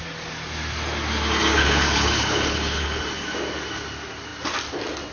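A motor vehicle passing on the road: its engine and tyres grow louder to a peak about a second in, then fade away. A short knock follows near the end.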